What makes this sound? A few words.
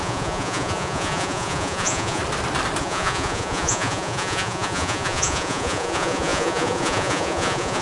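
bird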